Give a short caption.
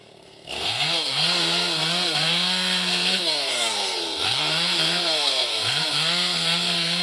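Orange petrol chainsaw cutting through green branches.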